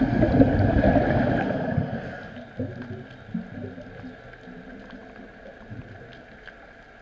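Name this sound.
scuba regulator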